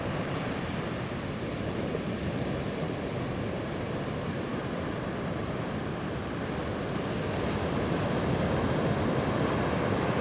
竹安里, Toucheng Township, Yilan County - Sound of the waves
Sound of the waves, On the beach
Zoom H2n MS+XY